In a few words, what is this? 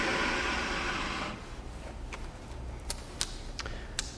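accordion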